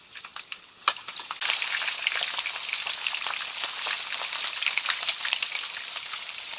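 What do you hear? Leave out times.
Breaded chicken pieces frying in hot oil in a pan.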